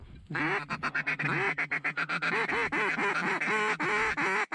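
Mallard duck call blown close to the microphone: a single quack, then about half a second in a long, fast run of quacks and chatter over a steady low drone, calling to ducks coming in to the decoys.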